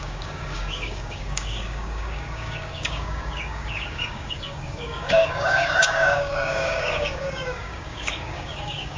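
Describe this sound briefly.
Young poultry peeping and chickens clucking throughout.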